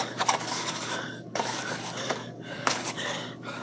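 Soft rubbing and scraping handling noises with a few light clicks and knocks.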